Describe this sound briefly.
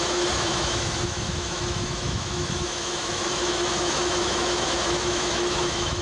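Steady noise of a ship under way at sea: a loud, even rush of wind and water over the machinery, with a steady hum underneath.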